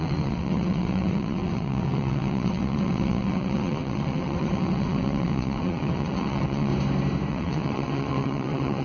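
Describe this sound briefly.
Cabin sound of a Mercedes-Benz O500 UA articulated bus.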